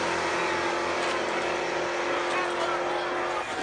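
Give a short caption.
Drag-race car engines revving hard and accelerating away down the strip, in several short runs cut together, with crowd voices underneath.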